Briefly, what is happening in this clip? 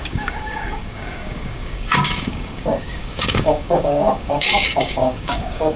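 Chickens clucking faintly, with a few sharp knocks and clinks scattered between.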